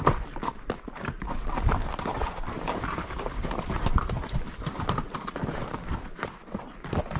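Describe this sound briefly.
A ridden horse's hooves clip-clopping on trail ground, an uneven run of sharp knocks.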